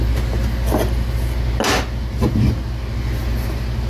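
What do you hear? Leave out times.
Knocks and clunks of a steel axe head and a wooden axe handle being picked up, set down and fitted together on a plywood workbench: several short knocks.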